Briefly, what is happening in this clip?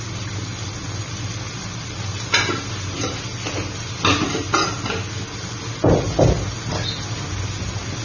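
A few short knocks and clicks of kitchen things being handled and set down, as dried thyme goes onto shrimp in a frying pan, over a faint steady hum.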